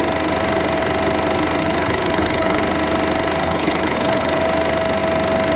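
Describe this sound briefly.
Cine film projector running: a steady mechanical whirr with one strong unchanging tone over it.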